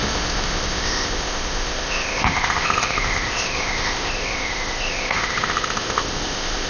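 Steady hiss of recording noise, with two sharp clicks about three seconds apart. Between the clicks come five faint, evenly spaced descending chirps, each trailed by a short pulsing trill.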